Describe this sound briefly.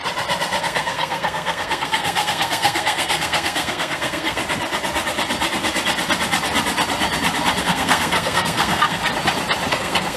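Rushing river water.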